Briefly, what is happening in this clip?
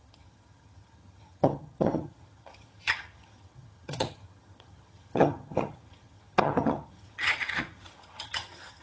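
Glass bottles clinking and knocking against each other and the countertop as they are handled and set down.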